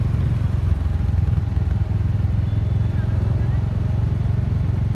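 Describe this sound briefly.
Steady low rumble of motorcycle and vehicle engines as a rally convoy of motorbikes and a pickup passes along the road.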